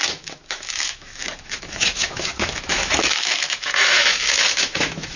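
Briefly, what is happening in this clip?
Foam edge strips being peeled and pulled off the edge of cured self-leveling underlayment.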